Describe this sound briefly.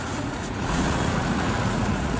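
Small engine of a homemade tracked rice-sack carrier running steadily as the machine crawls across the harvested paddy.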